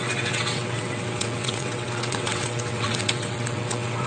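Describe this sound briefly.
Light crinkling and small scattered clicks of a camera battery being handled in a clear plastic bag, over a steady low hum.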